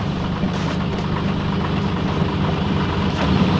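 Truck engine running steadily at idle.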